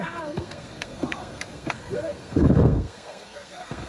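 Voices of people on a busy footpath, with a brief high voice at the start and a few faint clicks, over a steady background hiss. About two and a half seconds in, a short loud rumble stands out as the loudest sound.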